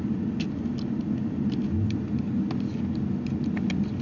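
Scattered light plastic clicks and taps as the small front wheels of a vacuum floor nozzle are handled and pressed back into place with fingers and a small screwdriver, over a steady low hum.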